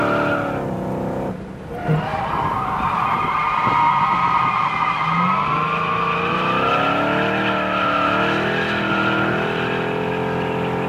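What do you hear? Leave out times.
Dodge Charger Hellcat's supercharged 6.2-litre V8 heard from inside the cabin on a track lap. The engine note climbs and falls with the throttle.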